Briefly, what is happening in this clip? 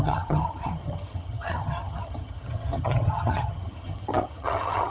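Quick, irregular clicks and clinks of the metal plates on small spin-lock dumbbell bars, shaken with each punch while shadow boxing, over the man's breathing.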